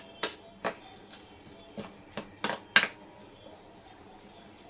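Spoon knocking and scraping against a stainless steel bowl while stirring a thick sabudana batter: about eight light knocks spread over the first three seconds.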